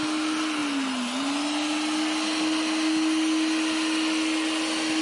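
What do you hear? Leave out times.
Drill motor driving the Power Krawl stair climber's chain-driven gearbox and rubber tracks in reverse, taking the machine down concrete stairs: a steady motor whine.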